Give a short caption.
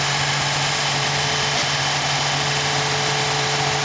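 Belt grinder running with a steel plate held against its abrasive belt: a loud grinding noise over a steady motor tone, in three stretches with short pauses between.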